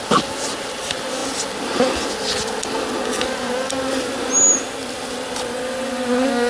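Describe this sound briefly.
A flying insect buzzing near the microphone: a low, wavering hum that fades in and out. A few short high chirps and a couple of sharp clicks come through over it.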